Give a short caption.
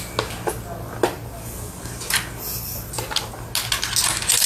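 Plastic Othello discs clicking as they are flipped and set down on the board and on the tabletop: a string of sharp clicks.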